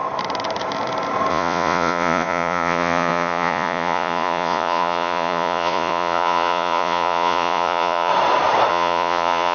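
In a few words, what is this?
freight train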